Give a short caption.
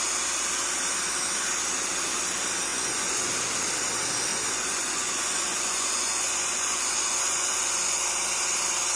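Pressure washer blasting a steady high-pressure jet of water onto a plastic canoe hull: a constant hiss of spray with the washer's motor and pump humming underneath.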